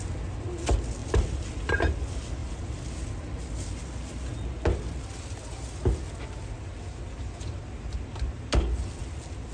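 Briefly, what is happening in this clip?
Heavy cleaver chopping a whole roast chicken through bone onto a round white cutting board.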